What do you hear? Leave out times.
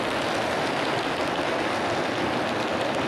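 HO scale model freight train of coal cars rolling past on the track: a steady rolling rattle of small metal wheels on the rails.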